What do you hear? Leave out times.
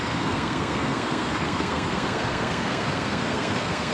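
Fast-flowing river water rushing steadily.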